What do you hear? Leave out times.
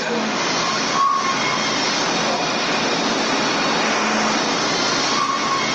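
Wood-Mizer LT35 portable band sawmill running hard, its engine and band blade making a loud steady noise as it saws pine boards.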